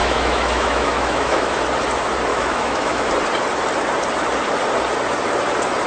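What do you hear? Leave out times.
Steady rain-like hiss left on the outro of a future bass track after its last chord.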